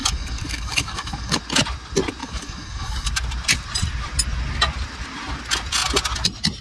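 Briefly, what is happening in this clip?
Metal hand tools clinking and knocking in quick, irregular strikes over a low rumble, the sound of prying out a rotted rim joist.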